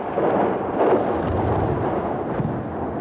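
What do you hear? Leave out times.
Thunder.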